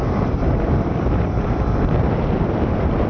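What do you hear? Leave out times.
Yamaha R15's single-cylinder engine revving up as the bike accelerates away.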